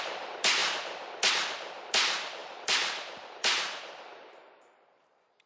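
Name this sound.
pistol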